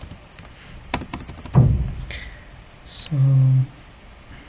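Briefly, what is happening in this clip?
A few scattered computer keyboard keystrokes and clicks.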